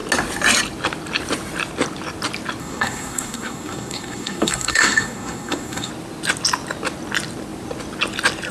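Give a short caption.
Close-miked chewing and crunching of food, with many short sharp clicks and a few louder bites scattered through.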